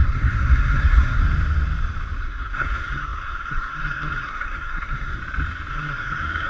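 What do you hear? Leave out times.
BMW F650GS motorcycle engine running under way, heard over wind and road rumble.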